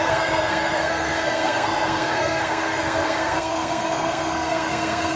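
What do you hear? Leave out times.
Handheld hair dryer blowing on a wet puppy's coat.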